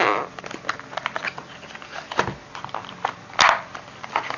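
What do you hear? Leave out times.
Packaging handled by hand during an unboxing: plastic and cardboard crinkling and rustling.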